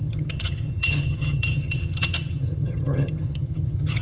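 Metal chain links and a metal chain fitting clinking against each other as they are worked together by hand: a handful of sharp, ringing clinks, the loudest a little over half a second in, over a steady low hum.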